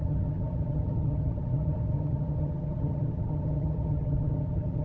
Quai Saint-Pierre, Toulouse, France - hydroelectric power station
The EDF Bazacle Complex, hydroelectric power station
7
turbines
Still in use
3000
KW
of installed power capacity
Captation : ZOOMH6 + Microphone AKG C411